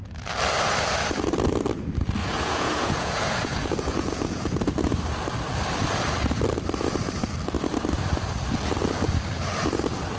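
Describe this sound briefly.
Fireworks display in a dense barrage.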